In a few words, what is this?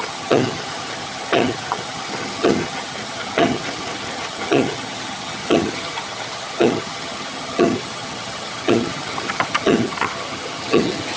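wooden clock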